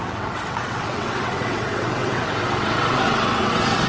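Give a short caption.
Steady background noise like distant street traffic.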